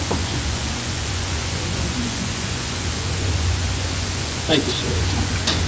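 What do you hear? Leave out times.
Room tone of a meeting hall: a steady hiss with a low hum and faint, indistinct voices.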